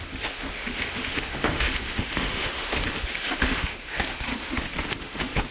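2020 Ibis Ripley NX mountain bike riding down a rocky dirt trail: tyres rolling over dirt and stones with frequent sharp clicks and rattling knocks from the bike, over a steady rush of wind noise.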